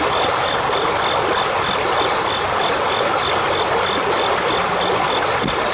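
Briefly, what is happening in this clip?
Shallow creek water running over rocks in a steady rush.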